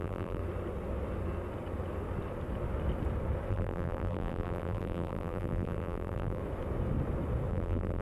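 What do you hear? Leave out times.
Steady low rumble of riding along a trail: wind on the microphone and tyre noise.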